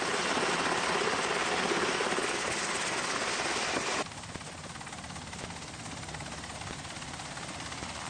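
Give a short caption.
MH-60S Seahawk helicopter running close by as it hovers over a ship's flight deck.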